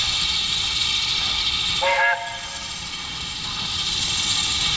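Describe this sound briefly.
Steam locomotives hissing steam steadily.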